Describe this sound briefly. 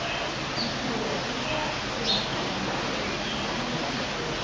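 Small birds giving short, high chirps here and there over a steady background hiss.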